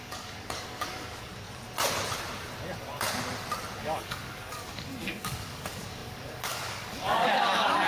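Badminton rackets hitting the shuttlecock in a rally: sharp cracks at uneven spacing, the loudest two a little over a second apart, with a few voices between. Near the end a crowd's cheering and chatter breaks out as the rally ends.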